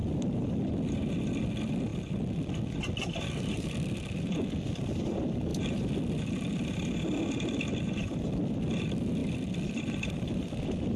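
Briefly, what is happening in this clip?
Steady rumble of a fishing boat's engine, with wind and sea noise.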